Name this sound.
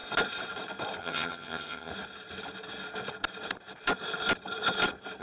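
sewer camera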